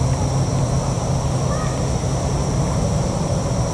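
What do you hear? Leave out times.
Night insects trilling in a steady, unbroken high chorus.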